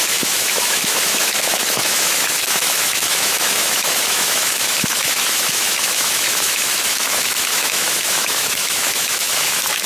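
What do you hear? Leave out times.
Wet snowfall pattering on marsh reeds, the boardwalk and open water.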